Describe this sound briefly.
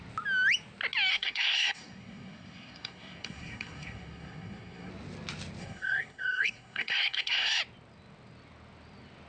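Indian ringneck parakeet whistling.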